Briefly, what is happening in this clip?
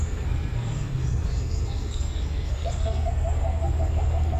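Birds calling.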